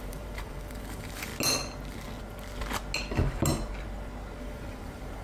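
A few short, sharp clinks on a ceramic dinner plate as things are set down on it: the loudest about one and a half seconds in, then a small cluster around three seconds and one more sharp clink shortly after.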